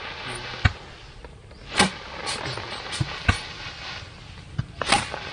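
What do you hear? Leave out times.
Bundles of cut rice stalks beaten by hand against a wooden threshing board to knock the grain off.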